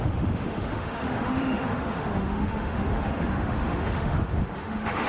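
Caterpillar wheel loader's diesel engine running, with a reversing alarm giving a row of short high beeps through the middle. Near the end, a bucketload of dark earth pours into a dump truck's bed with a rushing sound.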